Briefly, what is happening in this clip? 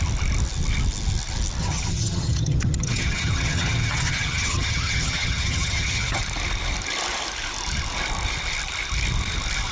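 Spinning reel being cranked to bring in a small hooked asp, with wind rumbling on the microphone.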